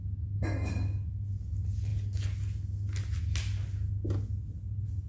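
Plastic Lego Technic pieces being handled and fitted together: a short rattle about half a second in, then several brief clicks and rustles, over a steady low hum.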